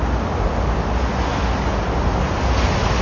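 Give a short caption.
Steady outdoor city background noise with a low rumble and no single distinct event.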